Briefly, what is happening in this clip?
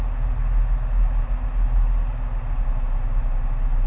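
Car driving on a road.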